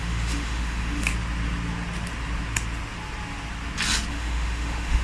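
Steady low electrical hum, with scattered small clicks and one short rustle about four seconds in from hands handling snails and herbs over styrofoam food boxes.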